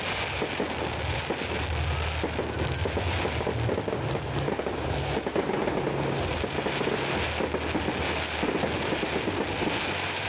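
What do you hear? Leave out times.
Fireworks firing in rapid succession: a dense, continuous crackle of pops and bangs with a low rumble underneath.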